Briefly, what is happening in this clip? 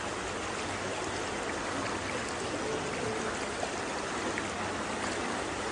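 Knee-deep floodwater rushing along a street, a steady running-water noise with a few brief louder peaks.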